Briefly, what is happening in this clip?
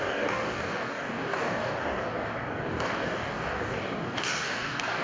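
Ice hockey play: skates scraping on the ice under a steady rink hiss, with about six sharp cracks of sticks hitting the puck.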